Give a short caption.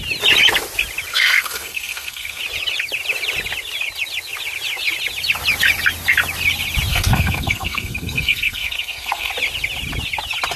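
A flock of young meat chickens peeping continuously, many short falling peeps overlapping, with a few louder chirps.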